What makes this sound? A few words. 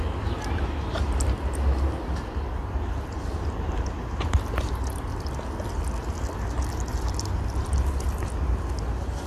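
pouring water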